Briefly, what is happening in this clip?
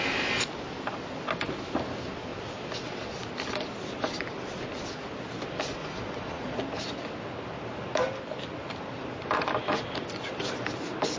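Torque screwdriver turning hex screws into a motorcycle windshield's well nuts: quiet rubbing and scattered small clicks.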